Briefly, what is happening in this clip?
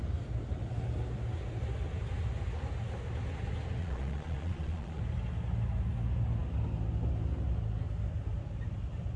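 Jeep engine running and road noise as it drives, a steady low rumble heard from on board.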